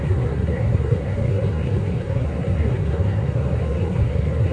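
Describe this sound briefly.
2TE10U diesel locomotive's 10D100M two-stroke opposed-piston diesel engine running steadily, a faint low rumble that does not change.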